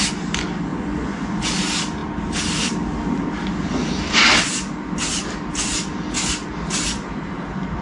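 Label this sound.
spray paint can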